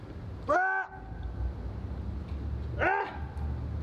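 A man grunting with effort as he strains through the last push-ups of a long set: two short voiced grunts, about a second in and again about three seconds in, over a steady low rumble.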